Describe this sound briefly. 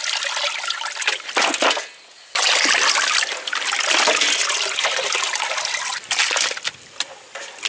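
Water sloshing and trickling as chopped goat head meat is washed in a large aluminium basin, turned over with a wooden paddle. It comes in several short stretches that start and stop abruptly.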